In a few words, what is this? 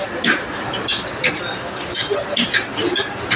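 animal call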